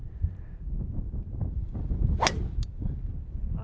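A driver striking a golf ball off the tee: one sharp crack about two and a half seconds in, over a steady low rumble of wind on the microphone.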